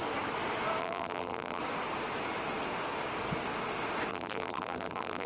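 Steady rushing background noise with faint voices of people talking nearby, the talk picking up near the end.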